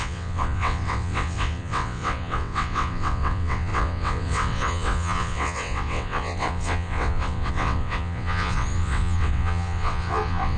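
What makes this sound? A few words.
chicken pecking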